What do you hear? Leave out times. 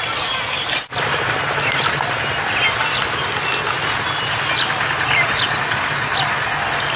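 Outdoor ambience with birds chirping in short calls, mixed with light clicks of a metal spoon scraping watermelon flesh.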